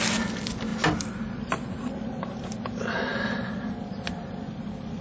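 Hand work on a wiring-harness bracket and cable in a car's engine bay: a sharp click a little over half a second in, then several lighter clicks and some rustling of the cable, over a steady low hum.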